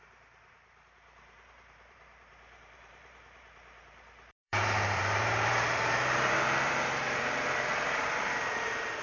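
Diesel engine of a 170 hp Schlüter forestry tractor running as it works a dozer blade through the forest floor. It is fairly faint for the first half. After a brief break about halfway, it is heard much louder and close up as a steady low engine drone.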